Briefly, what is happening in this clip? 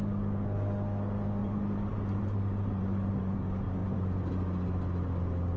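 Mazda Miata's freshly rebuilt inline-four engine driving.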